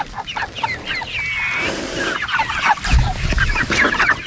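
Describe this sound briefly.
A flock of Cornish cross meat chickens clucking and peeping without pause. A few sharp knocks come from the wooden chicken tractor's lid and frame being handled.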